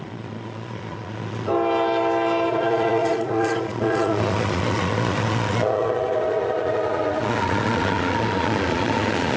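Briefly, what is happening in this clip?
Freight train's diesel locomotive sounding its multi-chime air horn in four blasts, warning for the crossing.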